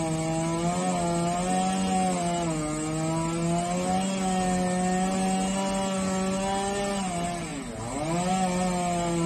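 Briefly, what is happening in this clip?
Chainsaw running hard as it cuts into a palm tree.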